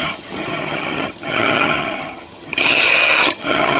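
A woman breathing close to the microphone, a string of noisy breaths about a second apart, the loudest about three seconds in.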